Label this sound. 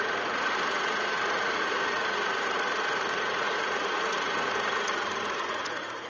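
film projector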